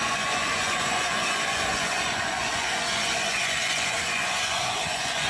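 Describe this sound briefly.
LNER A4 steam locomotive 60009 Union of South Africa drawing its train slowly along the platform.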